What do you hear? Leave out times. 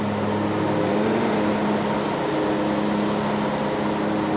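A motor running with a steady hum.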